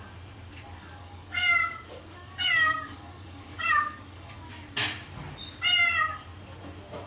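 A domestic cat meowing four times, each call short and falling in pitch, with a sharp click between the third and fourth: the lonely crying of a cat left alone.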